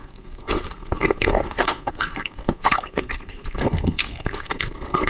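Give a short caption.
A person chewing a mouthful of boiled dumplings: a run of short, irregular wet mouth clicks.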